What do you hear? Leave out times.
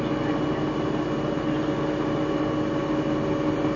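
Heavy truck engines running steadily with a constant hum.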